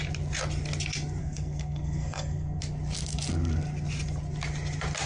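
Sharp plastic clicks and rattles as a Tacklife tire inflator's casing is handled and its 12 V cigarette-lighter plug and cord are worked out of the storage slot underneath, the loudest click about a second in and another near the end.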